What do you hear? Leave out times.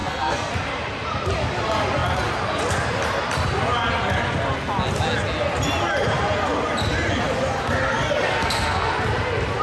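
Basketball being dribbled and bounced on a hardwood court, with indistinct shouting from players and spectators echoing in a large gym hall.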